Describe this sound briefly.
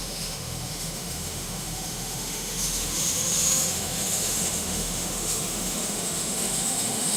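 Helicopter turbine and rotors.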